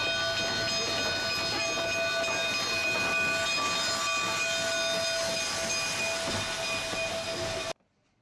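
Durango & Silverton K-28 2-8-2 narrow-gauge steam locomotive No. 473 and its train rolling slowly past close by as it slows, a loud steady hiss with several held high squealing tones over the running noise. The sound cuts off abruptly near the end.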